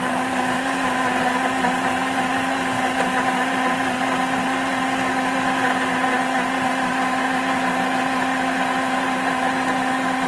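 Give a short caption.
BlendyGo 3 portable battery blender running continuously at a steady pitch, its motor humming as the blade churns a milk, fruit and oat shake.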